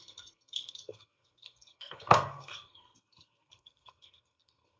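Dishes being handled on a tabletop: light clinks and clatter, with one louder knock about two seconds in as a glass mixing bowl is set down among the plates.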